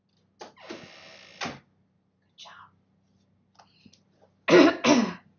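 A person coughs twice in quick succession near the end, the loudest sound here. About half a second in there is a short breathy hiss, like a sharp breath.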